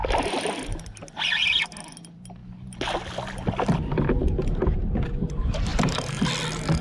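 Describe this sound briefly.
Spinning reel being cranked, its drag giving line in short bursts, while a smallmouth bass is fought to the boat.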